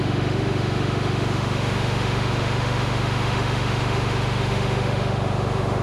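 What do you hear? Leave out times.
MTD Yard-Man lawn tractor's 15.5 hp Briggs & Stratton engine running steadily at a constant speed, running well.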